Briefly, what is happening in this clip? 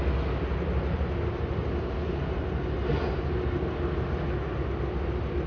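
Steady drone of traffic on a nearby toll road.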